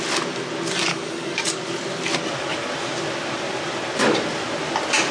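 Kitchen work: scattered, irregular knocks, clicks and short scrapes of utensils and cookware over a steady hum.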